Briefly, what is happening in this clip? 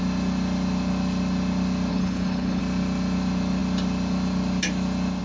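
Air compressor running with a steady hum.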